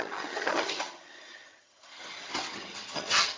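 Scuffs, knocks and clatter of a person climbing in through a window opening over wood and rubble, with a sharp clatter, the loudest sound, about three and a half seconds in.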